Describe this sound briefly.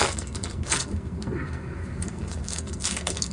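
Foil wrappers of trading-card packs crinkling and tearing as packs are opened and handled, in scattered short crackles.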